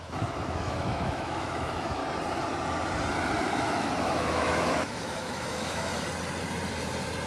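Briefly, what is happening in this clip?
John Deere 8RX 370 tracked tractor's 9.0-litre six-cylinder diesel working under load while pulling a plough, mixed with the noise of its tracks.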